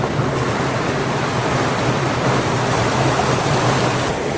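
Small mountain creek rushing over rocks and little cascades: a steady rush of water, its hiss dropping a little near the end.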